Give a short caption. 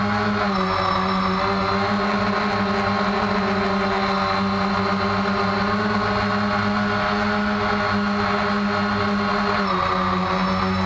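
Quadcopter drone's electric motors and propellers.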